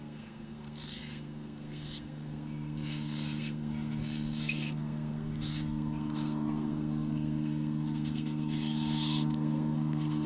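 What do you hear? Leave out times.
Chalk scraping on pavement in many short strokes as a drawing is sketched.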